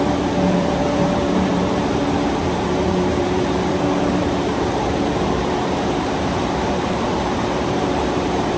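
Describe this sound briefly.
Steady rain falling on trees, grass and a metal roof, an even hiss.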